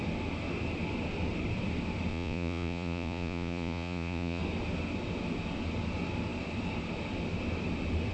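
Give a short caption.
Steady running noise heard inside a car of the BART Oakland Airport Connector, a cable-hauled people mover, travelling along its elevated guideway: a low rumble under a steady high whine, unchanging throughout.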